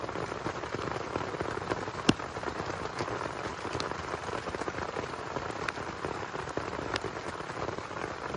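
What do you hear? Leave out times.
Heavy rain falling steadily, with occasional sharp single ticks of drops striking.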